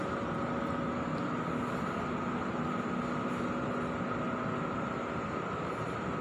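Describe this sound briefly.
Steady rushing background noise with a faint low hum and a higher steady tone, unchanging throughout.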